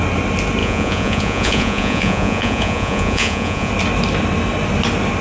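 Small scattered clicks and taps of a screwdriver working the terminal screw of a push-button switch's contact block as a wire is fastened, with one sharper click about three seconds in, over a steady low hum.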